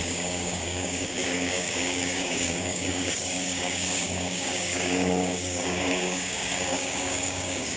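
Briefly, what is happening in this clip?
Greenworks 1700 PSI electric pressure washer running steadily: its motor and pump hum, with a steady high whine, while the spray from the wand hits the mower deck.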